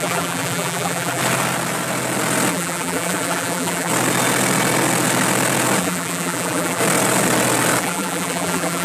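Farm tractor's diesel engine running steadily under load while it pulls a rotary mower cutting tall moha (foxtail millet), with a slight dip in level about a second in.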